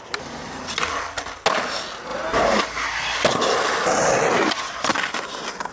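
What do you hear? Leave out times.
Skateboards rolling on concrete and ramps, with a dozen or so sharp clacks of the board popping and landing at uneven intervals.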